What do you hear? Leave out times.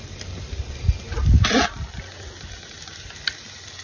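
Fish grilling on a charcoal grill as it is basted with sauce: a steady low rumble.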